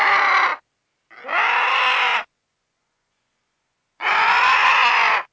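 Vulture giving three harsh calls, each a little over a second long, with silent gaps between them.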